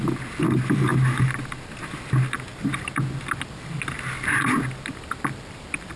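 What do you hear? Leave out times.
Scattered clicks, knocks and rustles of a landing net and fishing gear being handled aboard a plastic sit-on-top kayak, coming at irregular intervals with a few louder thumps.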